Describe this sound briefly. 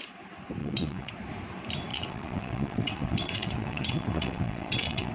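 Two metal Beyblade spinning tops whirring and rattling as they spin in a plastic lid.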